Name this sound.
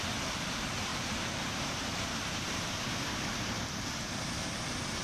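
waterfall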